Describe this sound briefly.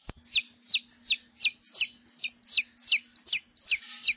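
Nestling birds begging for food.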